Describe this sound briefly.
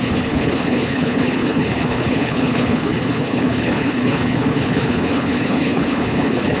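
Sharp Half-Pint microwave oven running with pine cones inside: a steady electrical hum with its fan.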